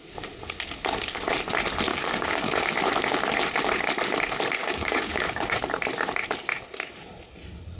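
Audience applauding, rising about a second in and dying away near the end.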